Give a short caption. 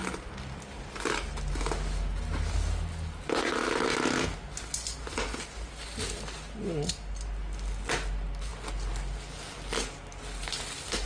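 Plastic bubble-wrap packaging being cut with a box cutter and torn open by hand: crinkling plastic and scattered sharp clicks and rustles.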